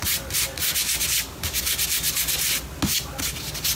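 Hands briskly rubbing a silk-screen transfer against a microfiber towel, faint quick scraping strokes about four or five a second: fuzzing the transfer, picking up a fine layer of lint on its back so it lifts without stretching. A single light knock about three seconds in.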